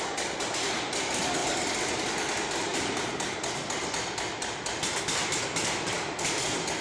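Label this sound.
paintball marker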